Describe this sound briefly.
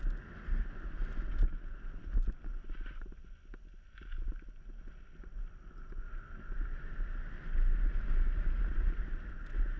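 Wind buffeting the microphone of a mountain-bike action camera and knobby tyres rolling over a dry dirt singletrack, with sharp rattles and clicks from the bike over bumps.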